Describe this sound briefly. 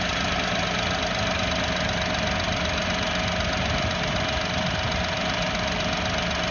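Honda Acty HH5's small three-cylinder engine idling steadily during an air-conditioning refrigerant charge.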